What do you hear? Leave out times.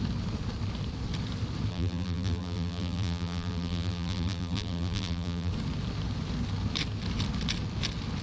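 Steady wind buffeting and low rumble on the microphone of a bicycle-mounted camera riding over pavement, with a handful of short, sharp clicks and rattles scattered through.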